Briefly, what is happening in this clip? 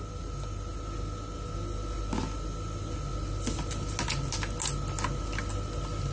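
Scattered light clicks and taps of kitchenware, a steel saucepan against a plastic container, over a steady low hum with a faint high whine.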